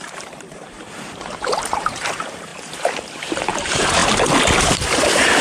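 Splashing water as a landing net is swept through shallow water to scoop up a hooked salmon. The splashing starts loud and sudden about four seconds in, after a few seconds of faint dabbling.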